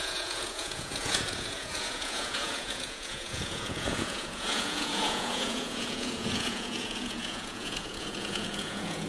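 Steel inside-corner trowel drawn along wet plaster in a wall corner: a steady gritty scraping that breaks off near the end.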